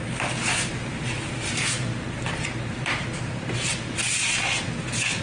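Hands rubbing olive-oiled potatoes on a plate: soft rubbing and squishing with a few sharp clicks, over a steady low hum.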